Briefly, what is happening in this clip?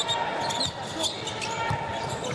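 Basketball game sound in an indoor arena: a steady din of crowd voices, with the sharp thuds of a ball being dribbled on the hardwood court.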